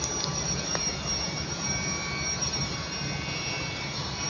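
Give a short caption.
Aluminium profile roll-bending machine running while a window section is rolled into an S-shaped arch: a steady low hum with a thin high whine over it and a few faint clicks.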